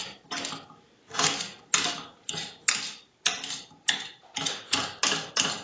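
Potato masher pounding steamed cauliflower in a stainless steel pan: a steady run of metal clacks against the pan, about two to three a second, each dying away quickly.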